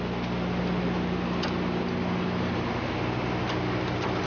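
A few sharp metal clicks from a semi-trailer's rear door latch and lock hardware being handled, the loudest near the end, over a steady low machine hum.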